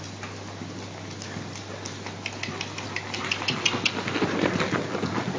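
A pony's hoofbeats on the sand footing of an indoor riding arena, faint at first and louder from about three and a half seconds in as it passes close by, with scattered light clicks over a steady low hum.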